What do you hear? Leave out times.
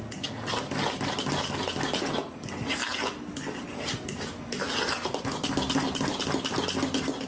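A fork beating a wet egg and cheese filling in a bowl: continuous rapid clinking and scraping of the fork against the bowl.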